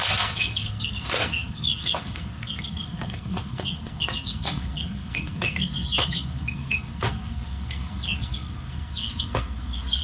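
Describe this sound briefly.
Young chicks, a couple of weeks old, peeping in many short high chirps, with scattered sharp taps and clicks among them.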